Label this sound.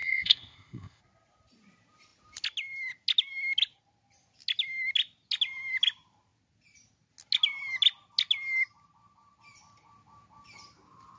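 tailorbird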